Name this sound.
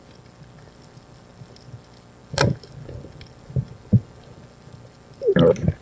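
speargun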